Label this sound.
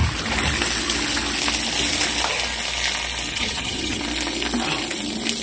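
pouring water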